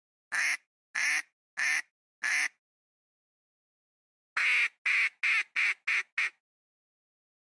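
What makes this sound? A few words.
duck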